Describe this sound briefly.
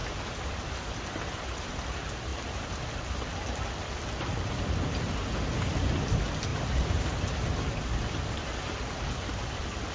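Steady heavy rain with low rumbling swells underneath.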